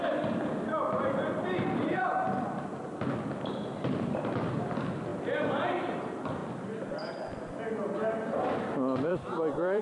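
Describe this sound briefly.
Indistinct crowd and player voices in a gym, with a basketball bouncing on the hardwood floor and scattered thuds of play.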